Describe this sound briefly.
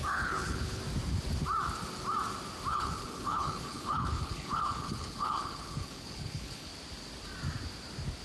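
Wind gusting against the microphone in a forest, with a bird calling a quick run of about seven short, evenly spaced notes, plus one call before and one after. A faint steady high-pitched buzz, like insects, runs underneath.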